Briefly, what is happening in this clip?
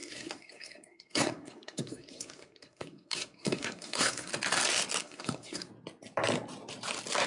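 A cardboard box wrapped in packing tape being torn open by hand: tape ripping and cardboard crinkling and tearing in irregular bursts.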